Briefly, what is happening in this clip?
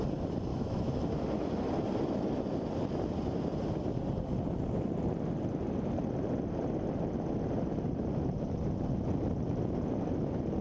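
North Wing Maverick 2 ultralight trike's engine and pusher propeller running steadily in cruise, mixed with wind rushing over the microphone.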